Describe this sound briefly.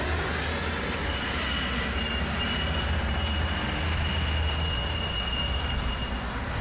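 Steady low drone of an electric air blower keeping an inflatable water slide inflated, with faint high chirps repeating over it.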